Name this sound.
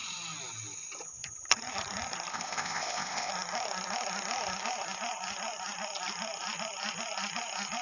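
fishing reel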